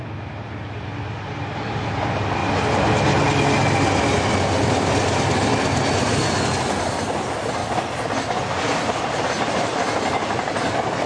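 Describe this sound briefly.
Freight train passing close by.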